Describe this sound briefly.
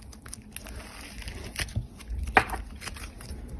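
Thick sprinkle-studded slime being stretched, folded and pressed by hand, giving irregular small sticky crackles and pops over a low handling rumble, with a few louder snaps.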